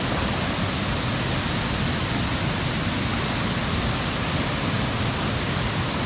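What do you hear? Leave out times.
Waterfall pouring close by: a steady, loud rush of falling water.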